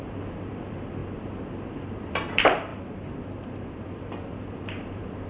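Snooker balls clicking on the table: a light tap about two seconds in, then a sharp double click of ball striking ball, the loudest sound, with a couple of fainter clicks later, over a steady low room hum.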